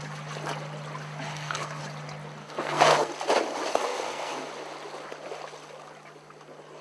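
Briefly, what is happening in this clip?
Sea water splashing and sloshing around swimmers, coming in swells.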